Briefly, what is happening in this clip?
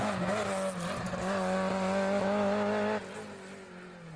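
Peugeot hatchback's engine revving hard as it races up a hill climb course, the pitch rising and falling through the gears. It grows louder to a peak.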